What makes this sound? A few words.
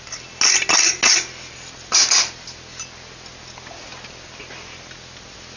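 wire brush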